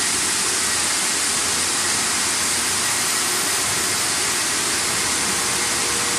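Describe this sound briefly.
Steady running noise of automatic french fries production line machinery: a constant even whoosh with faint steady hums, no pauses or knocks.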